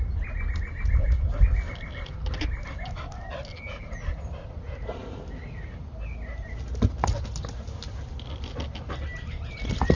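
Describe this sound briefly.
Australian kelpie x border collie playing after bubbles on a paved path: scattered sharp clicks and scuffles of paws and jaws, with bursts of low rumble. Small birds chirp throughout.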